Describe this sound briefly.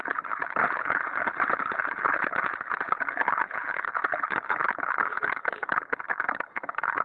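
Heavy rain spattering on a scooter-mounted camera while riding: a dense, steady crackle of drops, with wind and the Suzuki Address 110 scooter's engine running underneath.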